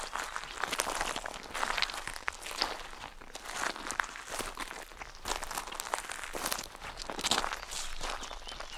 Dorset AONB, Dorchester, Dorset, UK - bushes
At Bronkham Hill Barrows. The Bronkham Hill group of round barrows includes four bells and one double bowl in a mile-long linear cemetery running North West-South East. supported by HLF and WDDC